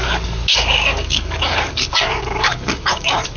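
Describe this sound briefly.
Puppies growling and yapping in play while being handled, with many short sharp clicks throughout.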